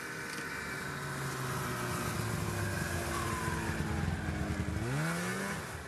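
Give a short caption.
Ski-Doo Summit 670 snowmobile's two-stroke engine driving past.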